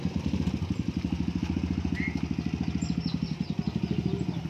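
Motorcycle engine running at low speed, its firing pulses coming in a fast, steady train, getting a little quieter near the end.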